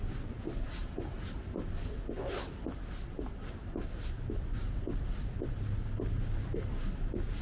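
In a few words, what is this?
footsteps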